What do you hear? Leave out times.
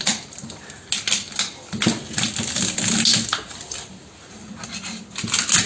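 Irregular clicks, taps and scraping of copper wire and tools against the steel stator core of a scroll compressor motor as the burnt copper windings are worked loose and pulled out.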